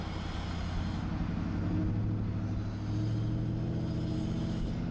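A vehicle engine running steadily while driving, giving a steady low hum.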